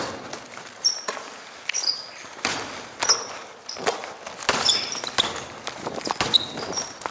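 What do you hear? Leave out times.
Basketball bouncing on a hardwood gym floor at irregular intervals, mixed with short high sneaker squeaks and footfalls, echoing in a large indoor gym.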